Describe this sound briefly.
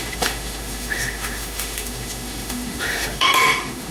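Food frying in a pan with a soft steady sizzle, under light kitchen handling clicks as ground meat is formed into patties with a small press.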